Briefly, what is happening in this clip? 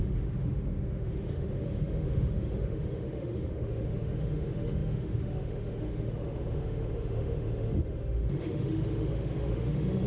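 Cabin sound of a 2009 Nova Bus city bus under way: the engine and drivetrain run with a steady low hum, mixed with road noise from the tyres.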